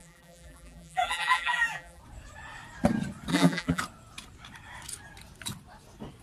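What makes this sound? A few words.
rooster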